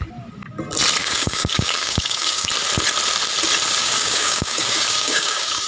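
Chopped onions sizzling as they fry in hot oil in a large metal karai while being stirred with a metal spatula, with a few sharp clicks. The sizzle starts loudly about a second in and cuts off abruptly at the end.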